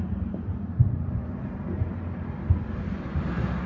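A steady low rumble with two dull thumps, one about a second in and one near three seconds.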